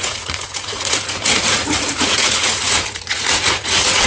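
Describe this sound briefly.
Plastic packaging bag crinkling and crackling as it is pulled and torn open by hand, a dense run of many small sharp crackles.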